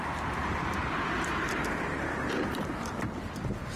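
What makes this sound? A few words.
traffic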